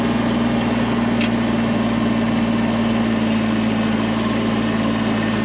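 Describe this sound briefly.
Compact tractor engine running at a steady speed while the tractor is driven, a constant low hum throughout.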